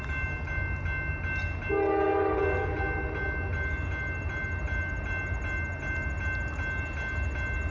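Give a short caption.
Diesel locomotive horn sounding as a slow freight train approaches: three loud blasts.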